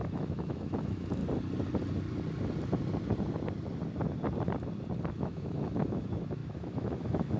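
Motorcycle engine running steadily while riding at road speed, with wind noise on the microphone.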